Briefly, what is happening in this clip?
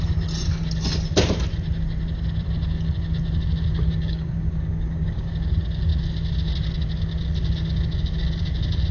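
Steady hiss of a hit being drawn through a water rig while hash melts and bubbles away on its mesh screen.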